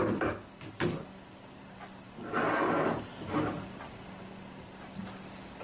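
Handling noise from an Astatic D-104 microphone as a small screwdriver turns the volume control in its base: two sharp clicks in the first second, then a longer rubbing sound about halfway through and a smaller one after it.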